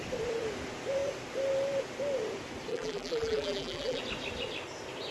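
A pigeon cooing faintly in a repeated series of short, low notes, some sliding down in pitch. A small bird twitters briefly and high in the middle.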